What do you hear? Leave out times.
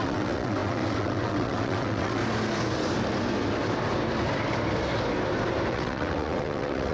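A field of dirt late model race cars with GM 602 crate V8 engines running at racing speed around a dirt oval, their engine noise loud and steady.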